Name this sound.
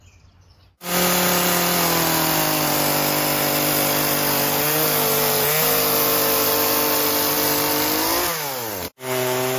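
chainsaw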